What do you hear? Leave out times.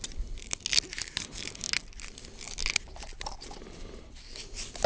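Irregular rustling, scraping and crunching from hands handling a small ice-fishing rod and a plastic bait jar on the snow.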